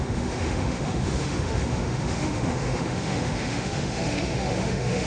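Tractor with a bale wrapper driving across a field to the next bale, its engine running steadily.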